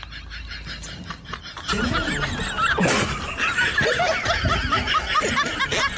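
A person laughing in rapid repeated bursts, starting about two seconds in, with a sharp loud noise about a second later.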